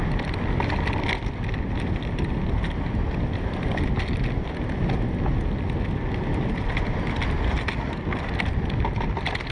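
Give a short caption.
Alpine coaster sled running fast down its steel rail track: a steady low rumble from the wheels on the rails, wind buffeting the microphone, and scattered sharp clicks and rattles.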